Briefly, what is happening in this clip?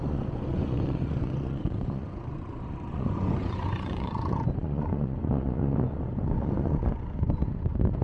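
Moving road vehicle's running noise mixed with wind rumbling on the microphone, its loudness rising and falling, with passing traffic on a city road.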